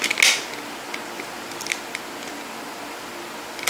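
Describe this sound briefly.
Stiff clear plastic blister packaging clicking and crackling as a 2x2 puzzle cube is prised out of it by hand. The sharp snaps are irregular.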